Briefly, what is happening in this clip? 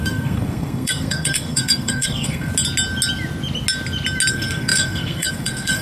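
Bell worn by a grazing water buffalo clinking irregularly as the animal moves its head, in quick clusters of bright ringing strikes, over a faint low rumble.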